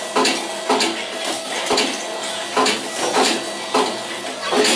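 Resistance spot welder welding the crossing wires of a wire mesh cage: a run of sharp metallic clacks, roughly two a second, each with a short ring.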